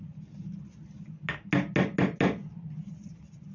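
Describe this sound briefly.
Three runs of sharp, quick taps, four to seven strokes each, of a tool striking a scooter carburetor to free a float bowl stuck fast to the body.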